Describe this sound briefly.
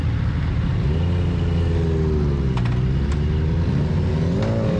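Motorcycle engine running under way.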